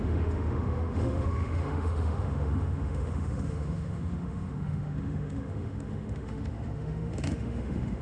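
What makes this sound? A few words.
car engine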